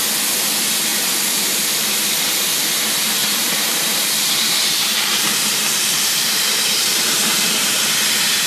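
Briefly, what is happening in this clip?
Oxy-fuel cutting torch on a Victor DC2400 duplicator hissing steadily as its oxygen jet burns through 4-inch-thick metal plate.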